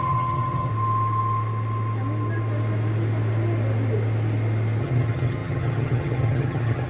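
A steady low mechanical hum, with a thin high tone over it for the first three seconds or so.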